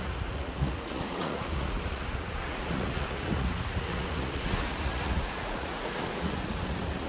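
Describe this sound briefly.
Small waves breaking and washing up a sandy beach in a steady rush, with wind buffeting the microphone.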